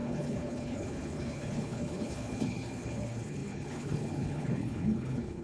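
Solaris trolleybus heard from inside the passenger cabin: a steady electric hum with several held tones, under light rattles and knocks from the body, with a sharper knock near the end.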